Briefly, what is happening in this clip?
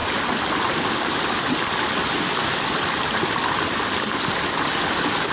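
Shallow mountain stream running over rocks and small cascades: a steady, even rush of water.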